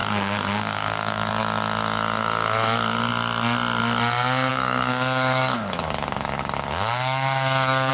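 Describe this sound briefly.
BFS 40 petrol brushcutter engine (1 hp) revving at high speed as the line head cuts grass.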